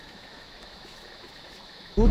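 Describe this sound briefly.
The sound drops out suddenly to a faint, steady hiss with a couple of faint steady high tones; no distinct event is heard.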